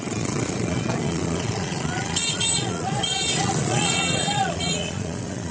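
Busy market street: the steady low running of nearby motorcycle and auto-rickshaw engines, with people's voices calling out over it from about two to four and a half seconds in.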